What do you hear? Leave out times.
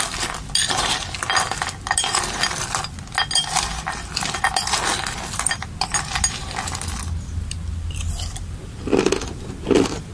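Close-miked crunching and chewing of dry edible clay chunks.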